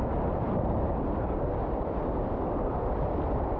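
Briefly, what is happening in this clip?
Whitewater rapids rushing loud and steady around an inflatable kayak as it runs the rapid, a dull, heavy rumble with little high hiss.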